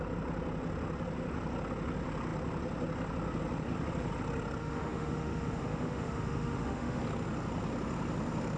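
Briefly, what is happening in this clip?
A diesel locomotive hauling a train runs steadily past, its engine and wheels giving a continuous rumble.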